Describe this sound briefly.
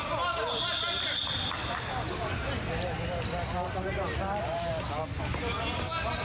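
A volleyball thumping during play on a hard indoor court amid loud voices and crowd chatter.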